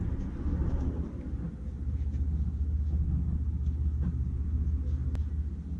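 A low, steady rumble, with a faint click about five seconds in.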